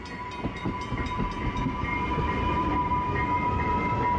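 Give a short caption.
Electric commuter train passing close by. A high electric whine, typical of its traction motors, rises in pitch as the train gathers speed.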